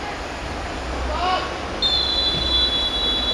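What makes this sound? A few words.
whistle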